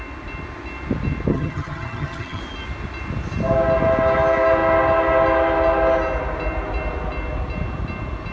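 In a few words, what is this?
train horn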